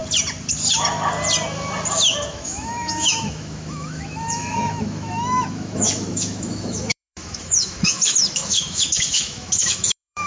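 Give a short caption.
Birds chirping: many quick, high chirps that fall steeply in pitch.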